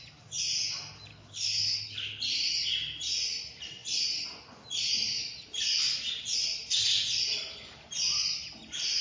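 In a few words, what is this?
budgie chick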